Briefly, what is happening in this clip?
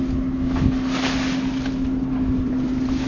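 Steady low drone of a motorboat engine running at a constant pitch, with scattered brief rustles and scuffs.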